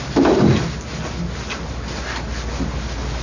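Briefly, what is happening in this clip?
A brush drawn repeatedly through a Coton de Tulear's long coat, with soft rubbing strokes over a steady low hum.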